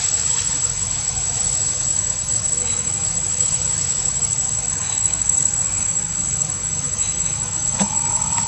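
Outdoor ambience: a steady low rumble with a faint, steady high insect hum over it. About seven and a half seconds in there is a single sharp click, followed by a short, high, even-pitched squeak lasting under a second.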